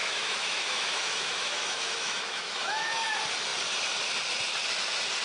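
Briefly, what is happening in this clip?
Steady hiss-like noise of a large event hall with a faint murmur of voices, slowly fading.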